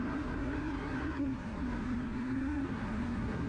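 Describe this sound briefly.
Motorcycle engine running under way, its note climbing slowly.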